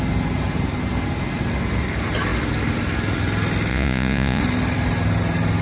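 City street traffic noise, steady, with a vehicle engine humming low.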